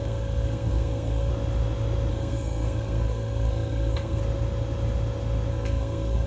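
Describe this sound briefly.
Steady machine hum in a small room, unchanging throughout.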